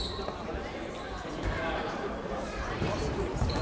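A referee's whistle gives a short blast just after the start. Then a futsal ball thuds on the sports-hall floor, with players' and spectators' voices echoing in the hall.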